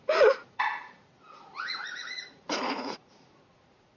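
A woman's wordless vocal noises: a sharp, loud yelp, a short grunt, a longer rising squeal and a breathy burst, the strained sounds of clambering into a rope hammock.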